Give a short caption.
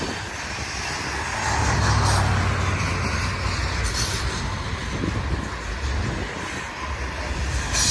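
Double-stack intermodal well cars of a BNSF freight train rolling past as the train gets under way, a steady low rumble of wheels on rail.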